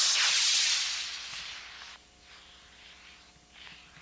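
A 40-inch model rocket's motor igniting and launching: a sudden, very loud hissing rush that fades over about two seconds as the rocket climbs away, then drops off abruptly.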